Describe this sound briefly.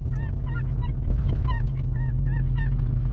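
Gulls calling over and over in short, hooked cries, over a steady low rumble.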